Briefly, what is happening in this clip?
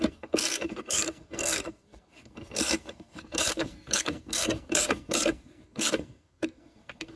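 Steel sockets and tools clinking in a plastic socket-set case.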